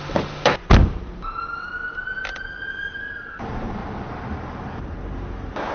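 Car door handle clicking, then the door shutting with a loud thunk about half a second in. Next comes a steady high whine that rises slightly in pitch for about two seconds and cuts off abruptly, followed by steady road noise heard from inside a moving car.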